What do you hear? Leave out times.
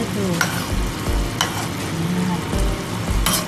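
A metal spoon stirring chunks of pork and liver in sauce in a metal pan.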